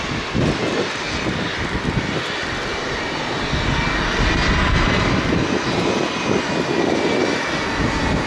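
Boeing C-17A Globemaster III's four Pratt & Whitney F117 turbofan engines running as the jet rolls along the runway: a steady rushing jet noise with a faint whine, getting somewhat louder about halfway through.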